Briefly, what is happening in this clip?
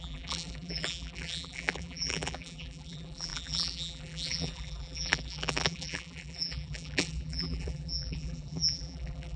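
Stray cats eating up close, lapping milk and crunching dry kibble in a run of sharp wet clicks and crunches.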